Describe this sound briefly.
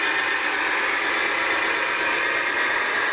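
RC King Hauler truck's onboard sound unit playing a steady diesel engine running sound as the electric truck drives slowly under the load of a heavy stone block.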